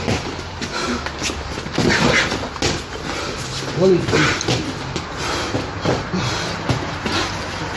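Boxing gloves striking gloves and headgear during sparring: irregular sharp thuds, the loudest about two and a half seconds in.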